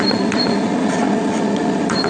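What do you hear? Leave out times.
Control-panel keys on an Anton Paar Multiwave 3000 digestion microwave being pressed about fifteen times at irregular intervals. Most presses give a sharp click with a very short high beep, over the instrument's steady hum.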